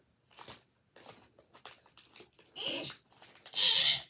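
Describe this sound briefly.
Small bag of Sour Skittles being handled.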